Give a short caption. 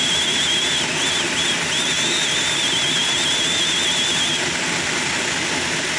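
Vacuum cleaner running with a loud, steady rush as it sucks dust out of a desktop PC case.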